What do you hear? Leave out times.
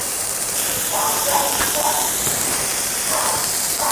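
Skewered meat sizzling over a charcoal grill, a steady hiss, with a few sharp clicks as the wooden skewers are moved and set down on the metal grate.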